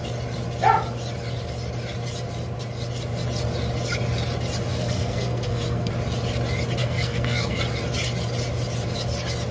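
A spoon stirring a soy-sauce glaze in a pan as a cornstarch slurry thickens it, with repeated scraping strokes over a steady low hum. A brief pitched squeak sounds once, a little under a second in.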